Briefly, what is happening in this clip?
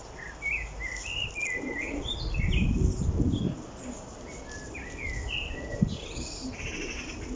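Garden birds chirping and singing in short phrases throughout.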